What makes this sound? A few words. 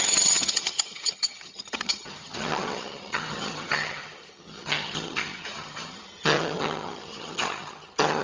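impact wrench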